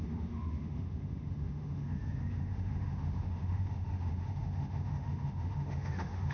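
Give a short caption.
A vehicle's engine running with a steady low drone.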